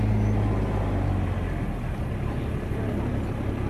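Port Huron steam traction engine running on the belt, with a steady low hum that stops about two seconds in, leaving a rough, even mechanical noise.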